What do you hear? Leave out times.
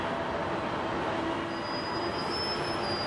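Articulated city trams rolling through a tight curve in street track, with a steady rolling rumble of steel wheels on rail.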